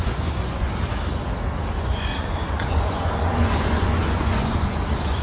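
Outdoor garden ambience: faint bird chirps over a steady low rumble.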